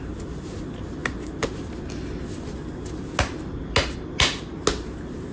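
Soft white slime squeezed and pressed in the hands, popping as air pockets burst: two faint clicks a little over half a second in, then four sharp pops about half a second apart, the third loudest.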